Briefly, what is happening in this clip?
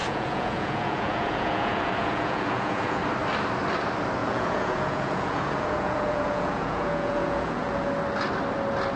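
Boeing 777-200ER airliner passing low overhead on approach, its Rolls-Royce Trent jet engines giving a steady roar with a whine that slowly falls in pitch as it goes over.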